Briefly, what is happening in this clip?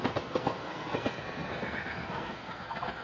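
ALCo WDG3a diesel locomotive approaching, its engine growing louder.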